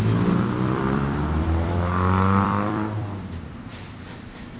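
Motor vehicle engine close by, accelerating with its pitch rising steadily, then fading away after about three seconds.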